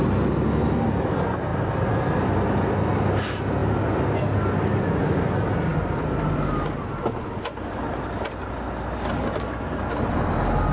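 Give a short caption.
Fire truck's diesel engine running as the truck moves off, heard loud and steady from inside the cab.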